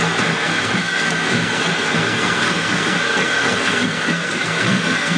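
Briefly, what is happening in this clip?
Spirit 20 HP outboard motor, a Suzuki rebadge, running steadily on about half choke. It is an old motor being brought back after sitting, with its low-speed mixture needle just opened to two turns.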